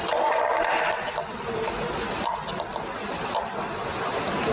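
A screwdriver works a screw on a sewing machine's metal shuttle hook assembly. There is a burst of scraping about half a second in, then scattered metal clicks and taps over a steady background noise.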